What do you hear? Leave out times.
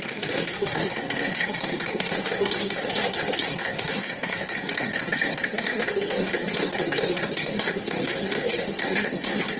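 Buick Nailhead V8 idling steadily with a rapid ticking, the sign of an exhaust leak.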